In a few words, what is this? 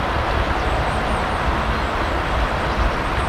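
outdoor ambience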